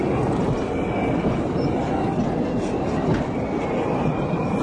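Narrow-gauge passenger coaches rolling past close by, their wheels running steadily over the rails.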